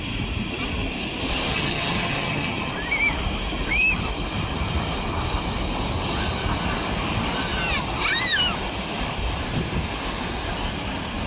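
Small waves washing against shoreline rocks, with wind gusting on the microphone. A few short, high chirps come about two and a half and three and a half seconds in and again in a quick cluster about two-thirds through.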